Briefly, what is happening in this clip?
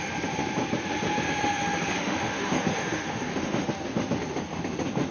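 ICE high-speed electric train passing close by on the track.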